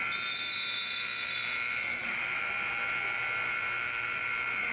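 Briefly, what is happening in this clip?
Gym game noise, with sneakers squeaking on the hardwood, a ball bouncing and spectators' voices.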